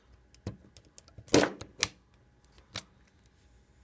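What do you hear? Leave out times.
Punch-down tool seating wires into the slots of a Cat5e RJ45 keystone jack.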